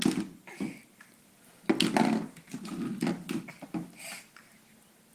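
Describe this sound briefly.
Irregular knocks, taps and scuffs on a hardwood floor: a baby's hands slapping the boards and a plastic sippy cup bumping and rolling across them.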